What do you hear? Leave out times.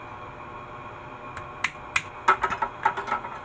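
Kitchen knife knocking and clicking on a plastic chopping board while ginger is cut.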